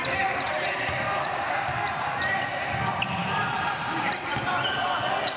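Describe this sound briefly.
Live sound of a basketball game on a hardwood gym court: a basketball bouncing, with indistinct shouts and calls from players and bench echoing in the hall.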